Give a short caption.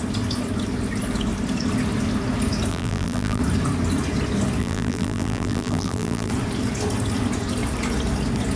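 Aquarium filter running: a steady low hum with water trickling and dripping, and faint small ticks throughout.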